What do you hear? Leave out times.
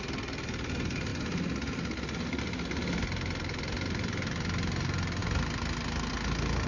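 Longtail boat's stern-mounted car engine with short open exhaust pipes running loud and under power.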